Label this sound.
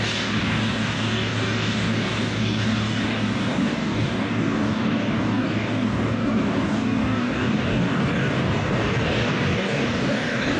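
jet engine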